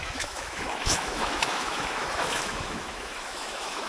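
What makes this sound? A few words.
ocean waves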